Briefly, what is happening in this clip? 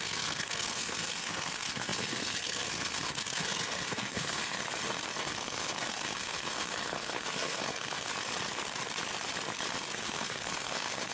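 Topgun Mr. Cameraman ground fountain firework spraying sparks with a steady hiss and crackle.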